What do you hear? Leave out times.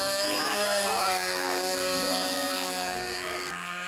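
Control-line stunt model airplane's motor and propeller droning steadily as the plane flies round the pilot on its lines.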